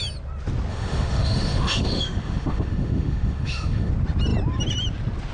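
Gulls calling around the microphone: about four clusters of high, wavering squawks, with wind rumbling on the microphone underneath.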